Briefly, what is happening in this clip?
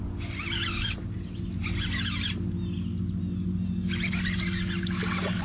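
A fishing reel being cranked in short bursts, about four spells of winding, as a bass is fought in through grass, over a steady low hum.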